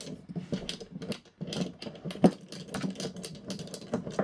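Handle locking knob on a Spear & Jackson electric lawnmower being twisted round onto its bolt: a run of irregular ratcheting clicks and scrapes, the sharpest about two and a half seconds in.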